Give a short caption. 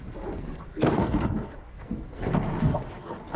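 Wind buffeting the microphone and choppy water slapping against a small boat's hull, with a spinning reel being wound in several spells to retrieve a lure.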